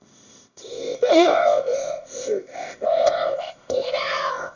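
A young girl laughing and squealing in a string of loud, high-pitched bursts.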